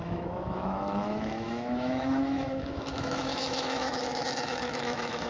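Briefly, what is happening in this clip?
Cars driving past one after another, engines accelerating.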